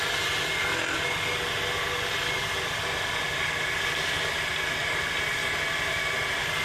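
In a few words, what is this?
wood lathe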